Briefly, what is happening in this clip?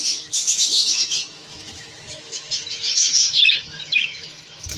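Budgerigars chattering, scratchy high chirps coming in several spells.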